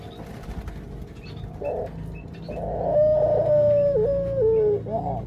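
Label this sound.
dove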